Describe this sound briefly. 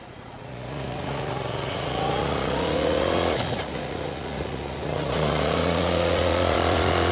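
2021 Yamaha MT-07's parallel-twin engine on its stock exhaust accelerating from low revs up through the gears.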